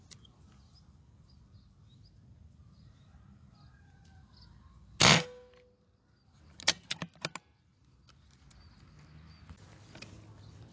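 A single shot from a PCP air rifle fitted with a silencer, about five seconds in, sudden and short with a brief ring. A quick run of about five sharp clicks follows about a second and a half later, with faint bird chirps before the shot.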